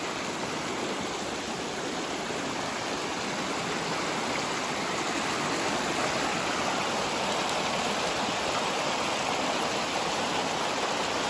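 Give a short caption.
Shallow stream rushing steadily over stones.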